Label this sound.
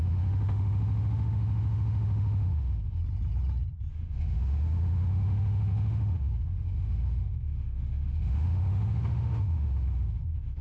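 truck engine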